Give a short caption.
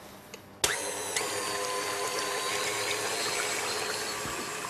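A few light metal clicks as the wire whisk is fitted to a KitchenAid Heavy Duty stand mixer.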